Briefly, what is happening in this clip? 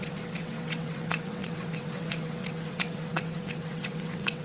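Cat licking and chewing a strawberry.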